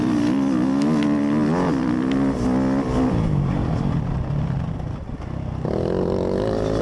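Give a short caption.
Motocross bike engine heard from on board, revving up and dropping off again and again as the throttle is opened and shut, with brief dips where it falls away.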